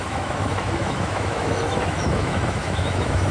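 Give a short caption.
Large crawler bulldozer pushing a load of dirt.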